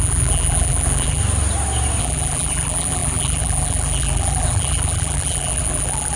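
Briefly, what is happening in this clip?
Birds calling in a wet meadow.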